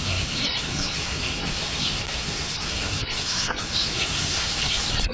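Open-air sound on a fishing boat on the water: a steady low hum with scattered light clicks and splashes.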